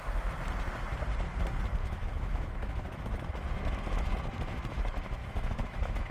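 Steady rush of wind and road noise from a car travelling at speed, with heavy low buffeting of wind against the microphone.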